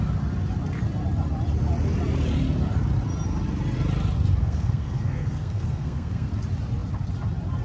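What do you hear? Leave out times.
Busy street ambience: motorbikes and scooters running past under a steady low rumble, with people talking around the stall.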